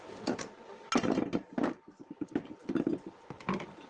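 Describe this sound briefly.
Ceiling fan parts being handled: the copper-wound stator being worked loose and lifted out of the fan's metal casing, giving a run of irregular knocks and clinks of metal on metal and on the table.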